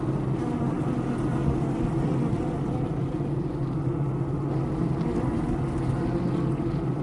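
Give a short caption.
Honey bees buzzing in a steady, dense drone, as of a colony at the hive.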